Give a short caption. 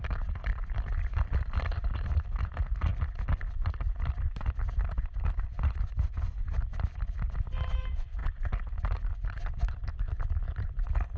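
A GoPro in a harness mount on a trotting small dog's back, jostled with every stride: a constant fast rattle of clicks and knocks from the camera, harness and leash clip over a low rumble of handling and wind noise.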